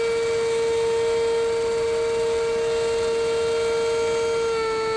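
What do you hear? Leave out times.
Radio-controlled L-39 Albatros model jet in flight, its power unit giving a loud, steady whine, heard close up from a camera on board.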